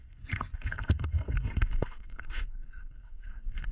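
Sea water splashing and slapping against a GoPro Hero5 held at the surface, a string of irregular sharp splashes over a low rumble of moving water and wind on the microphone.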